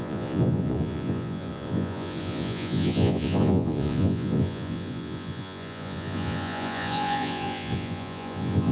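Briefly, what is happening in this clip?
EG2Tv Ivolga electric multiple unit passing close by: a continuous rumble and clatter of wheels on the rails that swells and dips, with a few short high tones scattered through it.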